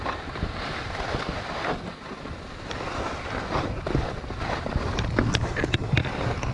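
Skis sliding and scraping over packed snow while skiing downhill, with wind rushing across the microphone. Short sharp clicks and scrapes come thick and fast in the last few seconds.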